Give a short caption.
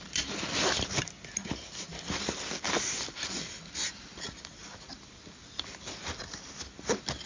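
Metal clicks and clinks from a stainless multi-tool hatchet being handled, its folding handles and tools swung open and clicking into place, with rustling of hands and metal on fabric.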